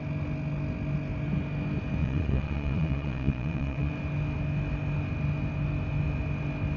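Mitsubishi split-type air conditioner outdoor unit running: a steady hum and airflow noise with a constant high-pitched whine on top.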